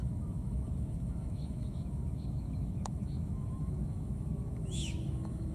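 A baby monkey giving a short, high squeal about four and a half seconds in, over a steady low background rumble.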